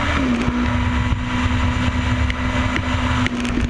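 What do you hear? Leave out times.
Motorcycle engine running at road speed, recorded close with a steady rumble of wind and road noise.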